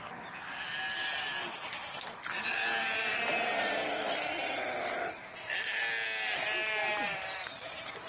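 A series of long, quavering bleats from farm animals, several calls one after another with short gaps between them.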